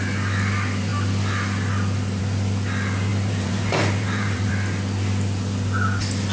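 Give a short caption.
Vella seedai (jaggery seedai) dough balls deep-frying in oil in an iron kadai, the oil bubbling steadily over a low constant hum.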